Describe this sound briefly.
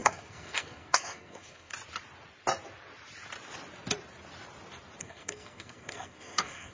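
Thin sheet-metal panels of a folding camp wood stove being unfolded and fitted together by hand: irregular metallic clicks and knocks, with stretches of metal scraping and rubbing against metal.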